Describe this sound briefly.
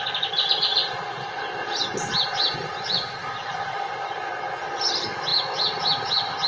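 A wren singing in the background.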